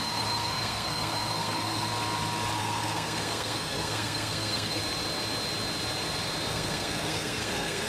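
Five-axis CNC machine running steadily: a constant high whine over a broad rushing noise.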